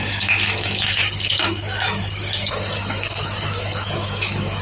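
Oil sizzling and crackling around alu vadi slices shallow-frying in a pan, with sharp spitting pops that are busiest in the first two seconds and thin out after.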